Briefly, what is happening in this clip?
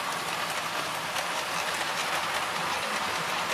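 Model train running on track: a Piko Hobby H0 electric locomotive pulling a string of freight wagons, giving a steady whir with faint, rapid clicking of wheels on the rails.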